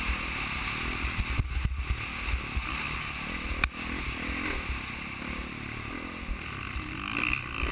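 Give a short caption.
Dirt bike engine running hard and revving up and down while being ridden over a motocross track, heard from a helmet-mounted camera, with frequent short knocks.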